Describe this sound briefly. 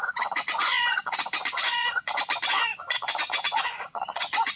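Rail calling loudly and repeatedly.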